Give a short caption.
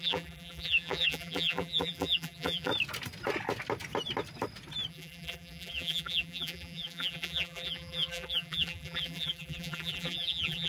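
A knife chopping cassava leaves on a wooden board.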